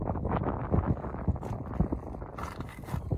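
Wind buffeting the microphone: a gusty low rumble with scattered light knocks, easing near the end.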